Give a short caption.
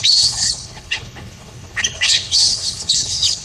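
Baby macaque crying.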